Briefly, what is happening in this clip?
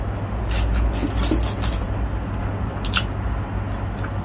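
A person chewing crispy deep-fried meat with the mouth closed, giving scattered crunches and clicks.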